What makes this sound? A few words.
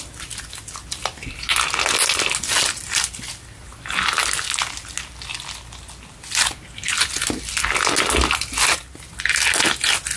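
slime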